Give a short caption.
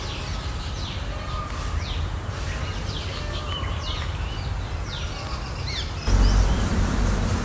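Wild birds calling, with many short falling chirps and whistles over a low rumble.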